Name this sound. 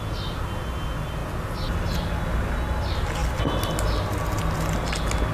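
chewing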